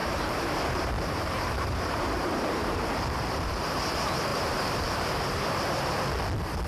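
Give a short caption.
Jet airliner, a Boeing 737-200, passing low overhead on landing approach with its gear down. Its engines make a loud, steady noise.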